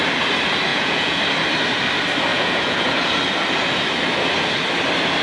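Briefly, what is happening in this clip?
Freight train of grain hopper wagons rolling steadily past close by: a continuous rumble and clatter of steel wheels on the rails, with a faint ringing squeal.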